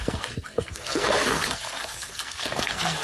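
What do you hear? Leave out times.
Lions lapping water: faint, irregular wet splashing.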